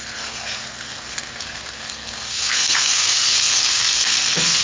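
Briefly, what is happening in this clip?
Food frying in hot butter in a pan.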